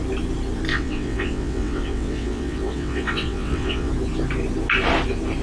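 Close-up eating sounds: chewing with small wet clicks and lip smacks, and a sharper, louder smack about five seconds in, over a steady low hum.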